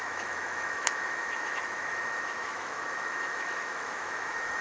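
Steady hiss with one sharp click about a second in and a few faint ticks after it: a spoon against a metal canteen cup as macaroni noodles are stirred in water.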